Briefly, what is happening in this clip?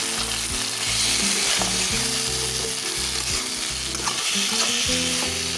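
Mutton pieces in onion-and-spice masala sizzling in oil in a nonstick kadai while a metal spatula stirs them, with occasional scrapes against the pan. This is the dry slow-frying (kosha) stage, with no water added yet.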